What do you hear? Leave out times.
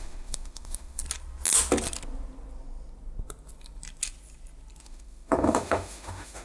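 LEGO plastic pieces being handled and pressed together: tread links and wheel hubs rattling and clicking, with several sharp snaps along the way.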